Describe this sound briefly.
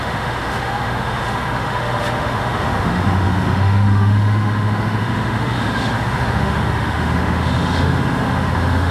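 Semi tractor's diesel engine idling steadily.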